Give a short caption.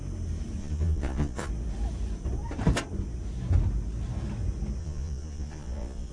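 Van engine running and revving as the van tries to drive out of soft sand, its wheel failing to grip.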